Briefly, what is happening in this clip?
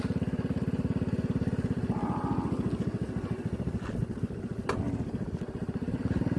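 Motorcycle engine running at low speed.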